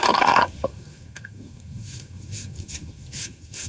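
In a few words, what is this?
stirring utensil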